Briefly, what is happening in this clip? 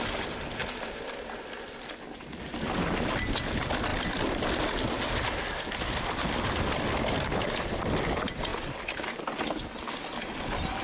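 Electric mountain bike ridden down a dirt trail: wind buffeting the microphone and tyres rolling over dirt and stones, with many sharp clicks and rattles from the bike.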